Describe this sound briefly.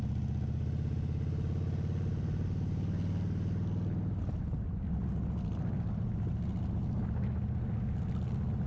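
Harley-Davidson Dyna Street Bob (FXDB) V-twin engine pulling away and accelerating.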